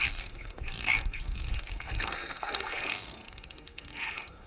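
Spinning reel clicking rapidly while a hooked pike is played on a bent rod, the ticking thinning out and stopping shortly before the end.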